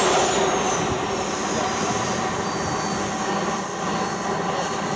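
Radio-controlled model jet's turbine: a thin high whine that falls in pitch over the first couple of seconds and then holds steady, over a loud rushing noise.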